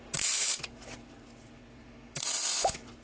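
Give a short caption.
Light metal clicks and clatter of a bolt and tools being handled at a bench vise, over a steady low hum. Several short, sharp bursts of noise stand out.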